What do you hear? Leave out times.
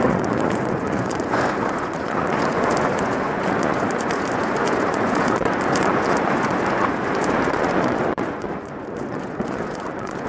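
Skis sliding and carving over fresh snow at speed, a steady rushing hiss with fine crackle, mixed with wind on the helmet camera's microphone.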